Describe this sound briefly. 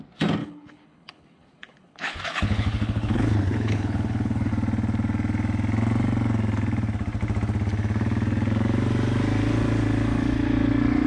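A few clicks and a knock.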